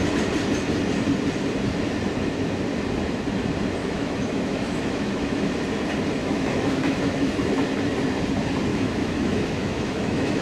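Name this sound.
freight train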